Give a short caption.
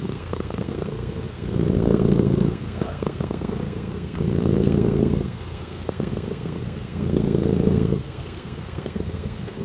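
Domestic cat softly purring as she drifts off to sleep.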